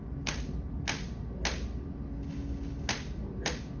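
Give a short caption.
Sparks jumping from a Van de Graaff generator's charged dome to a hand-held grounded discharge wand, each one a sharp snap, a small-scale lightning discharge.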